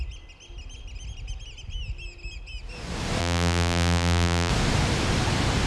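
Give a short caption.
Songbirds singing, with many quick repeated trills.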